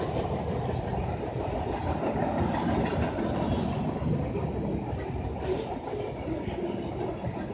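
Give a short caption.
Freight train cars rolling past: a steady rumble of steel wheels on the rails with clickety-clack over the rail joints, swelling and easing a little as the cars go by.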